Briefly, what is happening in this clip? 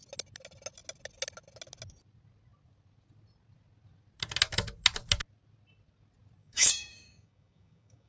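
Metal palette knife working thick wet paint on a smooth palette: runs of small sticky clicks and ticks as the blade folds and spreads the paint.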